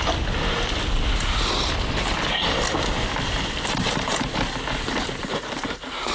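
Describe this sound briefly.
Mountain bike descending a leaf-covered dirt trail: tyres rolling over dirt and dry leaves, with the bike clattering and rattling over bumps and wind rumbling on the microphone.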